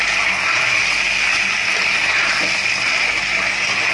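Potatoes, onions, diced tomatoes and peas sizzling steadily in oil in a stainless steel pot as they are stirred with a metal spoon. The spoon clicks against the pot just after the start.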